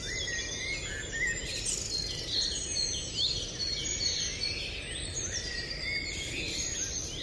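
Several songbirds singing and chirping over one another, with short whistled notes that rise and fall, over a steady low background noise.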